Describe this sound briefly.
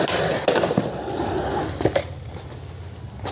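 Skateboard rolling on concrete, its wheel noise growing louder as it approaches and dropping away after it passes, with several sharp clacks of the board.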